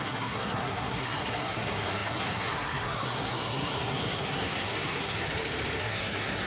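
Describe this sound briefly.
Heavy diesel tanker truck engine idling steadily close by, over a continuous background hiss of traffic on a wet road.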